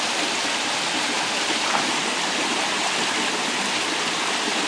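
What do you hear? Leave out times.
A rocky mountain stream runs steadily, a continuous rush of water over stones.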